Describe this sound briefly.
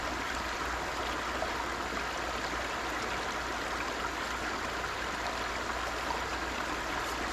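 River water flowing with a steady rush, with a few faint clicks now and then.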